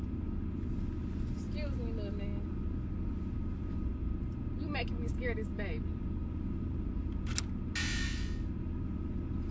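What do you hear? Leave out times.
Road noise inside a moving car's cabin: the steady low rumble of engine and tyres.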